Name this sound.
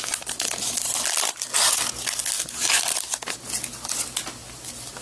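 card pack wrapper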